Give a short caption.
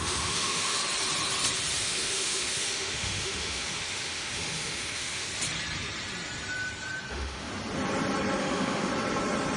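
Vacuum forming machine shaping a heated plastic sheet into a refrigerator liner.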